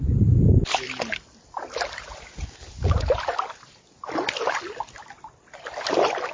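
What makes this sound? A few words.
water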